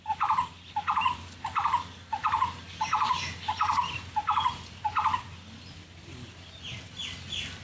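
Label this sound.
bird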